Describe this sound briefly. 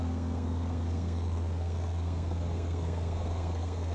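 Light aircraft's piston engine and propeller running with a steady, loud low drone.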